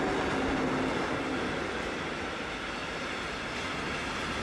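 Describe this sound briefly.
Electric-hauled freight train of covered wagons passing close by and rolling away, a steady rumble of wheels on rail.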